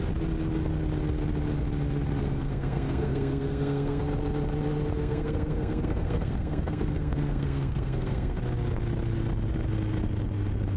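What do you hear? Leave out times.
Kawasaki ZX-10R inline-four sports bike engine under way.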